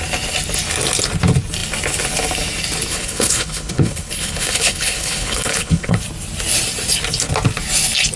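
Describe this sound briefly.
Glitter-coated dry floral foam being crushed and crumbled by hand: irregular crunching and crackling with sharp snaps.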